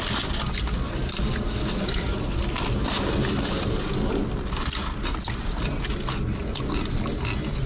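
Close-up chewing and biting of sandwiches, with scattered crinkles and crackles of aluminium foil wrappers being handled, over a steady low rumble inside a car.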